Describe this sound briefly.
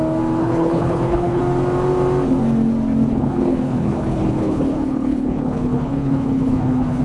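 V8 Supercar's racing V8 engine heard from inside the cabin at speed on track, its pitch climbing under acceleration and falling as the car slows.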